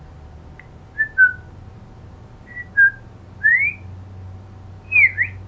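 Someone whistling short, pure notes: brief falling pairs about a second in and again about three seconds in, then a rising whistle, and a quick down-and-up whistle near the end.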